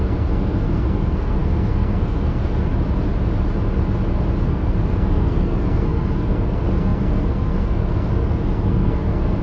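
Inside a transit bus: the engine and cabin give a steady low drone, unchanging in level throughout.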